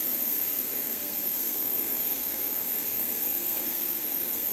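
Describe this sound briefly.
Jet engines of KAI T-50B Golden Eagle trainers, each with a single General Electric F404 turbofan, roaring past in low display passes.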